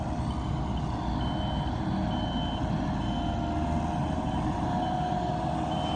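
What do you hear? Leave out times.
Diesel engines of a motor grader and a road roller running steadily.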